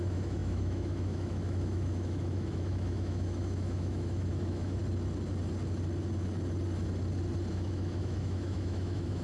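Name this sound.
aircraft engine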